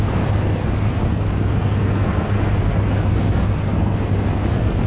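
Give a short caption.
Jabiru J160 light aircraft in flight: its four-cylinder air-cooled engine and propeller run with a steady low drone, under a heavy rush of wind on the microphone.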